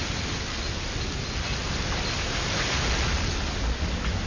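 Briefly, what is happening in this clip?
Oil well gusher blowing out through a wooden derrick: a loud, steady rushing roar with a deep rumble underneath.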